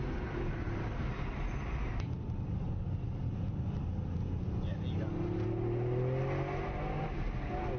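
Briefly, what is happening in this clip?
Toyota GR Yaris's turbocharged 1.6-litre three-cylinder engine heard from inside the cabin under hard acceleration. The revs climb and drop back again and again as it is driven through the gears.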